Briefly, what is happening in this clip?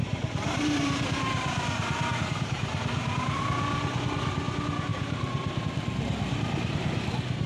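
Motorcycle engine running close by with a rapid, even putter.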